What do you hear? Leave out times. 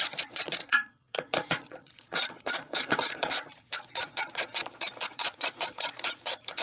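Ratchet wrench with a 10 mm socket on a long extension clicking rapidly as it backs out the bolts holding the motorcycle's fuel tank.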